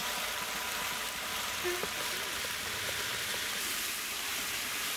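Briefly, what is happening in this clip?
Chopped garlic frying in hot oil in a large aluminium pot, a steady sizzle, with Korean chilli sauce just poured in.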